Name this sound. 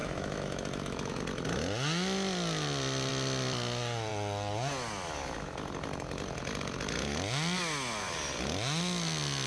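chainsaw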